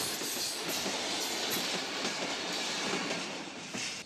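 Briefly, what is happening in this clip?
Pakistan Railways passenger train passing a level crossing at speed.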